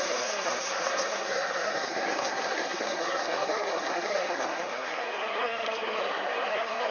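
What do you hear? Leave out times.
1:14 scale radio-controlled trucks running through mud: steady motor and engine sound with held whining tones.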